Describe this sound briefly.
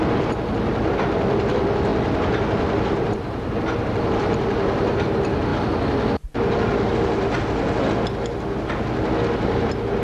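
Wire nail making machine running at speed.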